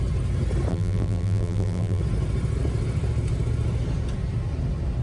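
Old GMC dump truck's engine running steadily under way, a loud low rumble heard from inside the cab.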